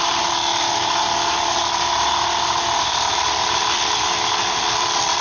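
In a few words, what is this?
hair clippers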